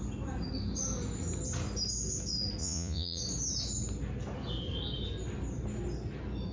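Birds singing: a run of quick, high chirping notes that step up and down, from about a second in until about five seconds in, over a faint steady hum.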